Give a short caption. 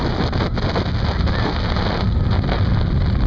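Expedition Everest roller coaster train running fast along its track outdoors: a steady, loud rumble of wheels on rail mixed with wind buffeting the microphone.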